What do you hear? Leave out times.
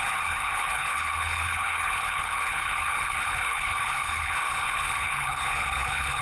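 Rotax Max 125 cc two-stroke kart engines at racing revs, heard on board, the pitch rising and falling repeatedly as the karts brake and accelerate through the corners, with other karts running close ahead.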